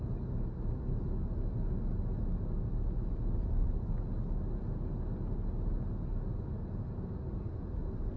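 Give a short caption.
Steady road noise inside a moving car's cabin: the low rumble of the engine and tyres at an even speed, with a faint steady high whine over it.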